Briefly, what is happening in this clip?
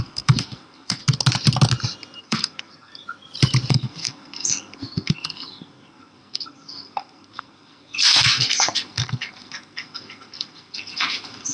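Typing on a computer keyboard.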